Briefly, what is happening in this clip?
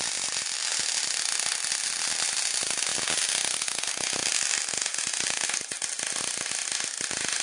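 Wire-feed welder's arc crackling and sizzling steadily on steel.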